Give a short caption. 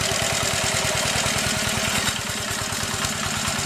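Two-wheel walk-behind hand tractor's single-cylinder diesel engine running steadily with a rapid, even beat, working under load as the tractor ploughs through paddy mud.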